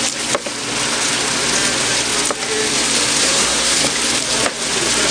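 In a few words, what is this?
knife chopping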